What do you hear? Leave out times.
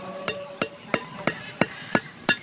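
Sharp knocks on a bamboo stake being hammered into the ground: one knock.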